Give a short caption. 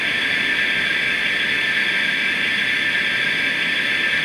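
Steady, thin hiss of steam from the DCC sound decoder in a model GWR 14xx tank locomotive standing still, played through the model's small on-board speaker.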